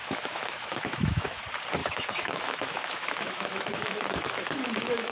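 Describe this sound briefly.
Rain falling on hard surfaces: many small drop impacts, dense and irregular.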